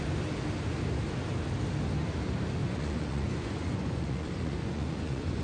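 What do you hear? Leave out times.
A diesel-hauled passenger train's coaches moving slowly past along the platform: a steady low engine hum over an even rumble, with no distinct wheel clicks.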